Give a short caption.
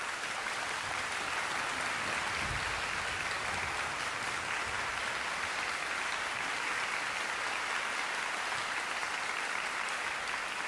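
Concert audience applauding.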